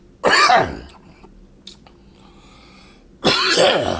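A man coughing and clearing his throat in two loud fits, about half a second and three and a half seconds in, recovering after food went down the wrong pipe.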